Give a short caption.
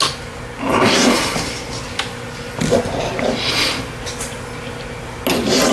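Small parts and tools being handled on a workbench: a few light clicks.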